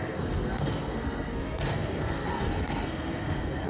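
Muay Thai kicks landing on handheld Thai pads: four sharp smacks, about one a second.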